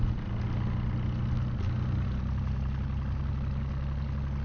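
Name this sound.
boat engine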